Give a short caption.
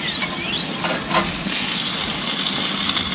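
Beef tenderloin filets sizzling as they sear on a hot grill.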